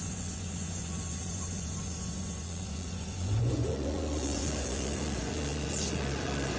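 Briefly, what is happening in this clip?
High-pressure drain jetter's engine running with a steady low hum.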